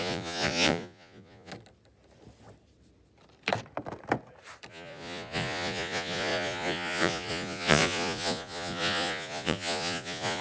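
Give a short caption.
Clear plastic packaging insert crinkling and clicking as it is handled with a vinyl figure. The sound comes in irregular bursts of rustling with sharp clicks and knocks, and short pauses between them.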